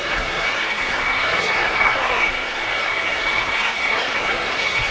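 Japan Airlines Boeing 767-300's twin jet engines running as the airliner rolls along the runway: a steady jet roar with a steady high whine over it.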